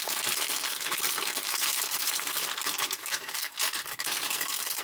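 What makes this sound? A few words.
plastic bag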